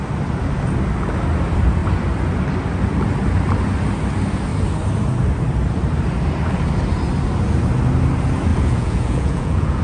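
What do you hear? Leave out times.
Steady city street traffic noise: cars passing close by with a continuous low rumble of engines and tyres.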